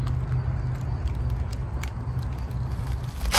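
Footsteps on dry leaves and twigs, as a few faint scattered crackles over a steady low rumble.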